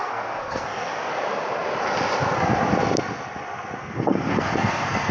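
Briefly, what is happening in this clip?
Steady hiss of city road traffic heard outdoors at night.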